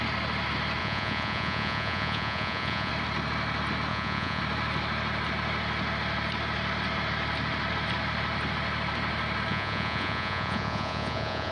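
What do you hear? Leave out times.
Al Ghazi tractor's diesel engine running steadily, driving a generator and a water pump through its shaft and belt pulley.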